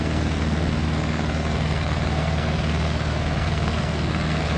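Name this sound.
light aircraft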